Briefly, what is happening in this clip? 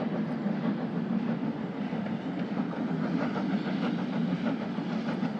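Great Eastern Railway Class Y14 0-6-0 steam locomotive working a train of vintage wooden carriages at speed, with a fast, even beat of exhaust and the rattle of wheels on the rails. The sound grows a little louder as it approaches.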